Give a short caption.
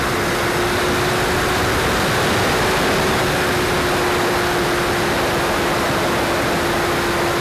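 E-Flite Splendor electric RC plane in flight, heard from its onboard camera: a loud rush of wind over the microphone with the steady whine of the brushless motor and propeller. The whine steps up and down slightly in pitch a few times.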